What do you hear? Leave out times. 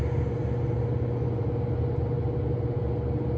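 A steady low mechanical hum with a faint, thin, steady tone above it, unchanging throughout.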